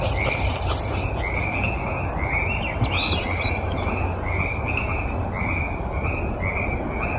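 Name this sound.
frog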